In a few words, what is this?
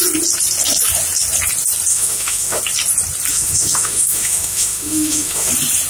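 frying onions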